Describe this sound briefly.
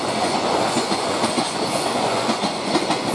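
Freight train of container flat wagons rolling past.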